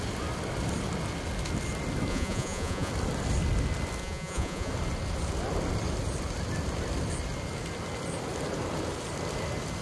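Bushfire burning through trees: a steady rushing noise of flames and burning vegetation. A faint, thin high tone holds steady from about one and a half seconds in.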